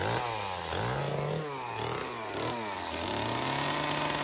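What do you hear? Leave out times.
Gas chainsaw running near full throttle while carving wood.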